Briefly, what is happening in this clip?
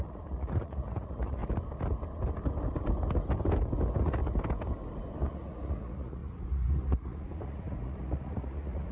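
Road noise and wind rush inside a moving car, with a heavy low rumble that swells and dips unevenly, as wind does on a phone microphone.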